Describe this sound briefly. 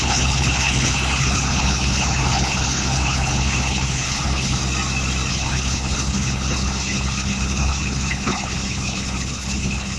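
Kubota L5018 tractor's diesel engine running steadily under load as it pulls a tiller through a flooded paddy, gradually fading as the tractor moves away.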